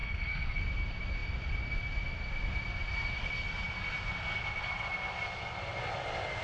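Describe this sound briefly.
Boeing 747-400 freighter's four jet engines at takeoff power during the takeoff roll: a steady roar with a high whine that creeps up in pitch.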